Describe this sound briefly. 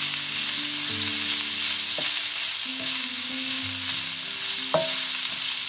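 Julienned vegetables sizzling in olive oil in a wok while a wooden spatula stirs them.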